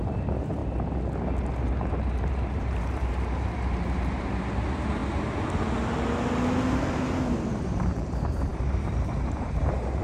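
Heavy diesel truck driving past close by, its engine note swelling and then dropping in pitch as it goes by, over steady wind noise on the microphone.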